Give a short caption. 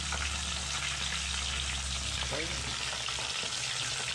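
Whole trevally frying in hot oil in a pan: a steady sizzle with small pops and spits of the oil.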